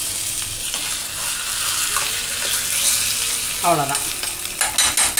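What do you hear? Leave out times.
Beaten egg frying in oil in a tempering ladle, a steady sizzle, as the omelette is loosened from the side of the ladle.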